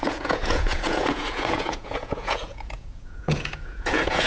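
Small cardboard parts box being opened and handled: the cardboard flaps rustle and scrape with quick clicks, busiest in the first two seconds, then a few sharper taps near the end as the part is taken out.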